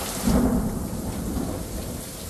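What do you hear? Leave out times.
Steady heavy rain with thunder.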